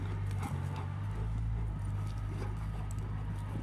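Cane Corso dogs' paws scrambling and thudding on packed dirt as they run, in scattered short knocks, over a steady low hum.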